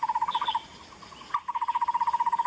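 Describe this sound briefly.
Recorded call of the takur bukit barbet, used as a bird-lure call.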